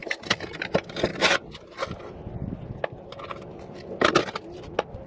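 Ironstone rock being crushed and ground in a bench vise with a metal bar: gritty crunching and scraping with scattered clicks and knocks, loudest in two short bursts, about one and a half seconds in and just after four seconds.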